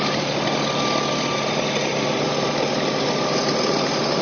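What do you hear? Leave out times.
Large tractor running with its front-mounted snowblower working, engine and blower making a steady mechanical drone with a faint whine.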